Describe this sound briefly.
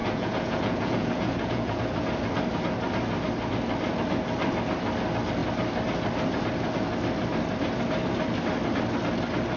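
Brush-roller cassava washing and peeling machine running steadily: a steady machine hum with a held tone, water spray hissing, and the cassava pieces tumbling against the rotating brushes.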